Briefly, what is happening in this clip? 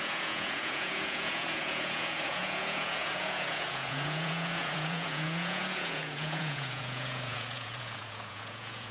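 Mercedes-Benz G-Class 4x4's engine working under load on a muddy off-road climb.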